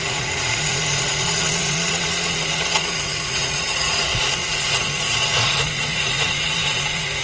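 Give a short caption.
Sherline CNC mill drilling holes in an aluminium plate: the spindle motor runs steadily as the bit cuts.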